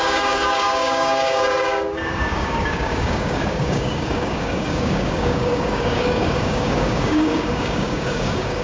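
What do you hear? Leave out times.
Air horn of a Norfolk Southern GE ES44DC diesel locomotive sounding three long blasts for a grade crossing as the train approaches.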